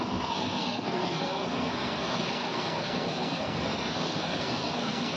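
Passenger train running slowly, heard from its open doorway: a steady rush of wheel, track and wind noise.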